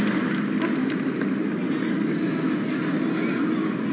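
Applause from a large audience in an arena, a steady crackle of many hands clapping.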